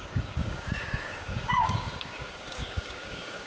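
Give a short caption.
Spotted deer (chital) giving short, sharp, honking calls.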